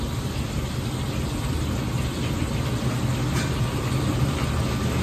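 Steady low roar of a gas wok range burner at full flame, with a faint crackle of minced ginger frying in oil in the carbon-steel wok.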